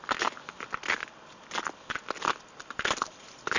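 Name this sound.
footsteps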